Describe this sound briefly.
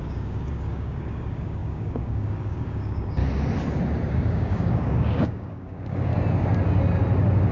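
Road traffic passing on a wet street, a steady rumble of vehicles and tyres with a low hum underneath.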